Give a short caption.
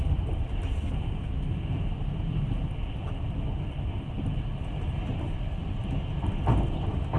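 Steady low rumble of a moving passenger train heard from inside the carriage, with a handful of sharp clicks and knocks scattered through it.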